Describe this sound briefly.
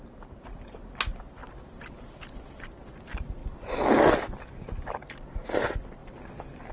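A person eating stir-fried glass noodles close to the microphone.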